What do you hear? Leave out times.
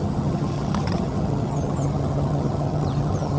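An engine running with a steady, even low hum that does not change, with small birds calling in short high chirps over it.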